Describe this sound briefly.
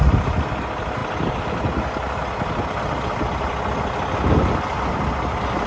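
Peterbilt 389 semi truck's diesel engine running as the truck drives slowly.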